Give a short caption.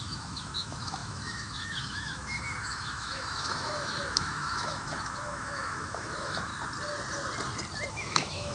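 Young raven bathing in a shallow water dish.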